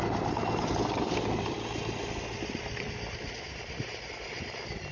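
Komatsu D20A crawler bulldozer's diesel engine running close by, then growing steadily fainter from about two seconds in.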